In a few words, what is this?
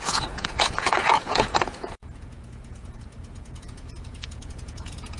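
gear handling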